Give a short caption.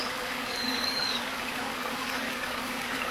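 Outdoor ambience.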